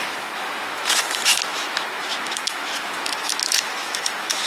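Backing paper of a decor transfer crackling and crinkling in short, scattered crackles as it is peeled off, starting about a second in.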